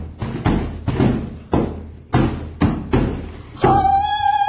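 A piñata being whacked over and over, about twice a second, with sharp thuds. Near the end a child lets out a long, high-pitched cry.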